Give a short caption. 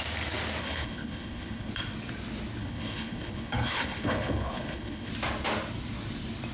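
A utensil scraping and clinking against a frying pan and a ceramic plate as pasta shells are served up.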